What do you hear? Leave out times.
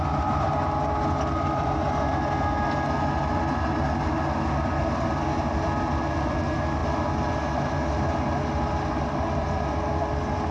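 Tractor engine and a towed Green Bull pumpkin seed harvester running steadily, a low drone with a steady whine from the harvester's drive, as its spiked wheel picks up pumpkins and the machine crushes them.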